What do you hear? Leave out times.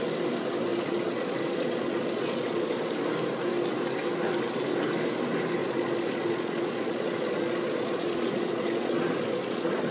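Top-loading washing machine filling: water running steadily into the tub over the laundry, with no break or change.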